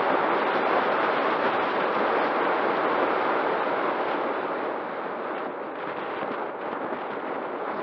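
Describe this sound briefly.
Wind rushing and buffeting over the microphone of a bicycle-mounted camera on a fast downhill, with tyre noise on the asphalt under it.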